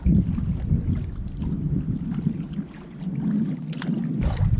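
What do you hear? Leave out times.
Kayak paddle strokes, with paddle blades dipping and splashing and water dripping off them in irregular strokes. Wind buffets the camera microphone for long stretches.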